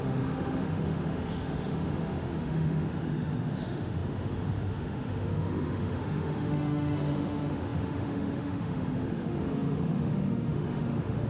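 Steady low rumble of a running engine, like a vehicle idling nearby. Faint crinkles of a plastic bag of rice being handled sound now and then over it.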